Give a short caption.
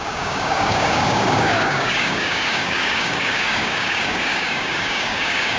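Class 91-hauled InterCity 225 express passing at speed.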